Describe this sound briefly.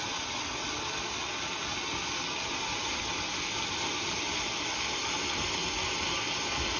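Large sawmill band saw cutting lengthwise through a teak log: a steady, even mechanical buzz with a rattling edge.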